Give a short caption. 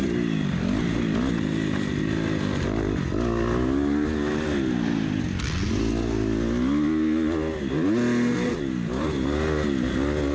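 Motocross bike engine heard from on the bike, revving hard and easing off again and again as the rider rides the dirt track.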